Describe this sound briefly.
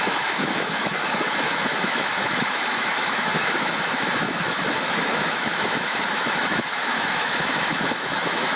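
Steady rush of jet engine and airflow noise inside an airliner cabin as it taxis.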